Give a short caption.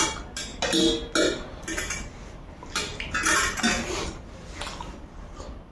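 Metal forks clinking and scraping against metal plates, in scattered short strokes, with noodles being slurped and eaten.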